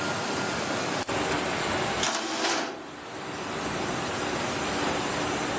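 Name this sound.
hiss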